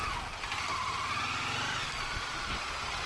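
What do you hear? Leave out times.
Bajaj Dominar 400 motorcycle on the move: steady engine and road noise with wind on the microphone.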